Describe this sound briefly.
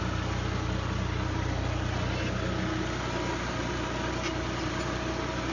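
Farm tractor's diesel engine running steadily as the tractor drives through deep mud and water.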